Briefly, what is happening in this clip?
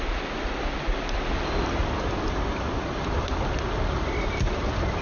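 Mountain river flowing over a rocky, stony bed: a steady rushing of water.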